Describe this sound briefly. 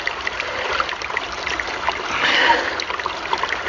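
Small stream running steadily.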